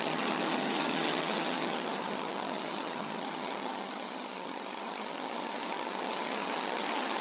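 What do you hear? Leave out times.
Ocean surf breaking and washing up a shore as a continuous rush with some wind.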